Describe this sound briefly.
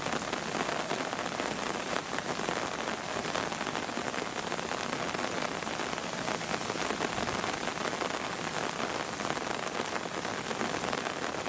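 Steady rain falling, with a few brief low thumps.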